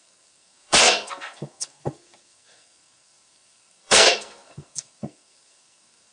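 Two pistol-calibre gunshots, about three seconds apart, from a Smith & Wesson revolver in .38 S&W firing 145-grain factory loads, each with a short echo off the indoor range. A few faint clicks follow each shot.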